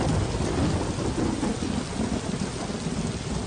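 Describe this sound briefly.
Rain-and-thunder ambience: steady rain hiss, with two long low rolls of thunder.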